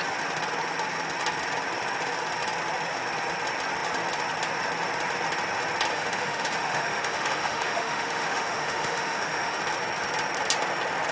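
Thin stream of tap water running from a kitchen faucet into a stainless-steel sink, a steady splashing hiss. A few sharp clicks sound over it, the loudest about ten and a half seconds in.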